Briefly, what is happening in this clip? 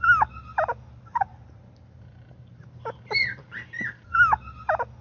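Newborn puppy whimpering and crying in short, high squeals that drop in pitch.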